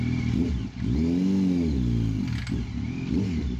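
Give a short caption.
Sport motorcycle engine revved hard again and again for a burnout: several rising and falling rev sweeps over a steady running note, with a thin wavering high squeal coming and going.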